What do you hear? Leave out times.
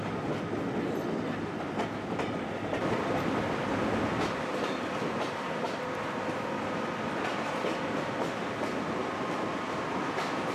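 Passenger train running along the line, heard from an open carriage window: a steady rolling noise with wheels clicking over the rail joints.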